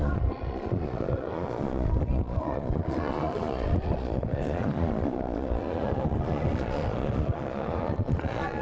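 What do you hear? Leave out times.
Children's voices chattering over one another in a sports hall, with scattered dull thuds on the floor.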